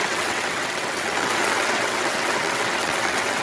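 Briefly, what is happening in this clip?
Heavy rain falling steadily on the sea and on a tarp canopy overhead, an even hiss that does not let up.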